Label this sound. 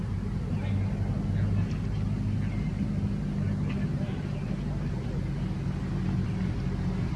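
vehicle engine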